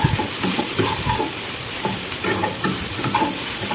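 Metal spatula stirring and scraping through pointed gourd, onion and tomato frying in oil in a kadai, with the oil sizzling steadily under repeated scraping strokes. The spices have just been added and are being mixed in.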